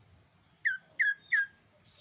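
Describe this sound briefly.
Kaso-kaso songbird singing.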